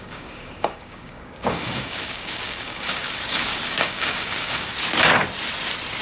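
Plastic packaging bag rustling and crinkling as it is pulled off a coffee machine, with a sharp crinkle a little past the middle and a louder burst about three-quarters of the way through. A single small click comes about half a second in, before the rustling starts.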